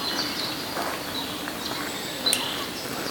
Tankwa Town, Northern Cape, South Africa - The Union Burn
An ambisonic-binaural downmix from a Fire Ranger's perspective; the Burning of the art piece The Union, at Afrikaburn 2019